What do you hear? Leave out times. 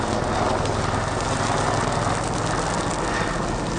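Dry brush burning close up, a steady crackling rush of flame, over a low steady engine drone.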